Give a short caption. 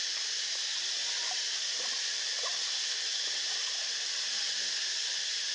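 A steady, unbroken high-pitched hiss at an even level, with faint short chirps now and then beneath it.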